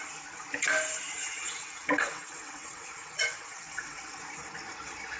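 Chicken pieces sizzling in hot oil in a large metal pot, with a steel spoon knocking against the pot three times in the first three and a half seconds as it stirs.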